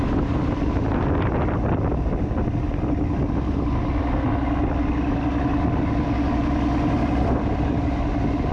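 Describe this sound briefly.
Crab boat's engine running steadily with a constant hum, wind blowing over the microphone, and a few brief knocks.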